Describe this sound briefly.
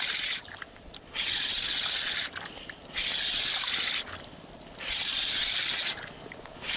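A large saltwater spinning reel (Versus Carbontech 6000) being wound to bring in a hooked fish.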